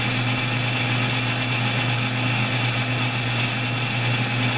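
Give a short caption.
Metal lathe running with its three-jaw chuck spinning during a light skim pass on a Delrin workpiece: a steady motor and gear-train hum.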